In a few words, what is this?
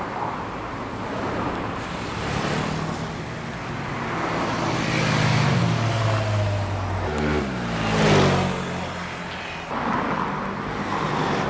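motorcycle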